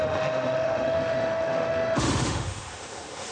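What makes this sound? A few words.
fireworks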